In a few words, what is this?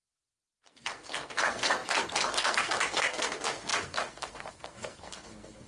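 camera shutter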